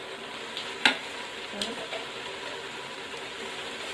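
Steady sizzling of chopped gourd, onion and tomato cooking with ghee and spices in an aluminium pressure cooker, with two light clicks, about a second in and near two seconds in.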